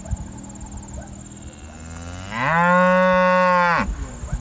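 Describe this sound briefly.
Red Devon cattle mooing.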